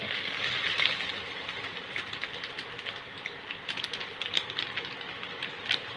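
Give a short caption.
Noodles and chicken pieces frying in a hot pan.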